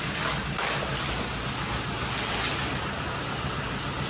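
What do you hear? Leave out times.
Bubble wrap and plastic packaging rustling and crackling as a car dashboard is handled in its wrapping.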